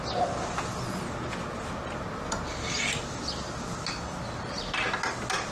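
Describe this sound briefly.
Old wooden louvered shutters being unlatched and pushed open by hand: wood rubbing and scraping against the frame.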